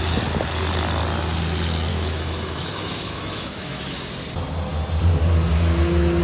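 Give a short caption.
Heavy semi trucks' diesel engines running.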